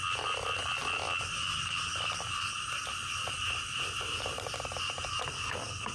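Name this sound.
frog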